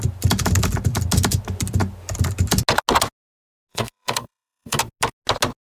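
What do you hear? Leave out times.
Typing on a computer keyboard.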